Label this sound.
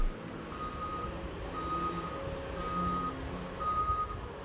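reversing alarm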